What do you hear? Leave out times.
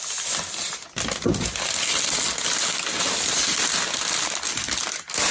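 Plastic vapour-barrier sheeting and paper-faced fiberglass insulation crinkling and rustling as they are pulled and handled.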